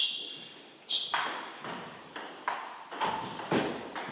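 Table tennis rally: a plastic ball knocking off the paddles and bouncing on the table, about ten sharp clicks in quick succession, each trailing off in the room's echo.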